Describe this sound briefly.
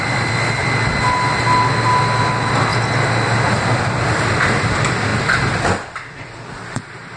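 Kinki Sharyo light rail car standing at a stop with its doors open, a steady low hum underneath.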